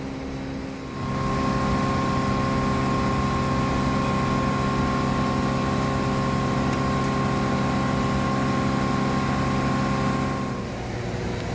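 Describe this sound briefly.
Steady mechanical drone of airliner ground noise on an airport apron: a hum made of several fixed tones.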